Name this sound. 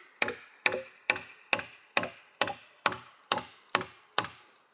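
hammer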